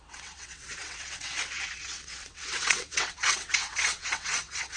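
Hand-twisted pepper mill grinding black peppercorns, a quick run of gritty crunching strokes, about four or five a second, starting a little past halfway, after a softer rubbing at first.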